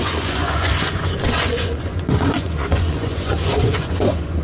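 Cardboard boxes being handled: rustling and scraping as a small cardboard box is lifted out of a larger shipping box, with several knocks as it is moved and set down.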